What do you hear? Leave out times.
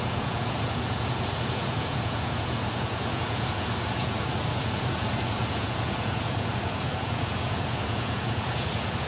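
Steady low hum and rumble of the passenger ship KM Gunung Dempo's engines running, with an even rushing noise over it.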